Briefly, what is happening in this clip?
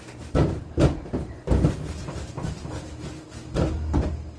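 Hands rolling small balls of bread dough and setting them down on a stainless steel worktop: about five soft, scattered knocks over a steady low hum.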